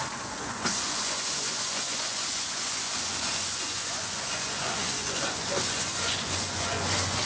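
A wet three-sided grill brush scrubbing a hot Weber Q porcelain-enamelled cast-iron grill plate, the water hissing and sizzling into steam. The hiss jumps suddenly louder about half a second in.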